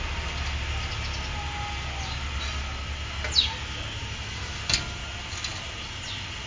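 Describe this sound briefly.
A low rumble of passing traffic, fading away.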